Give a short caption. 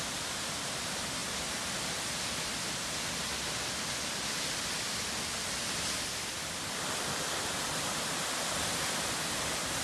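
Stanley Falls, a waterfall plunging into a narrow rock gorge with whitewater churning below.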